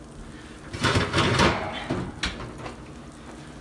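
Kitchen handling noise: about a second in, a short burst of rustling and clatter that ends in a sharp knock, then a single click a moment later.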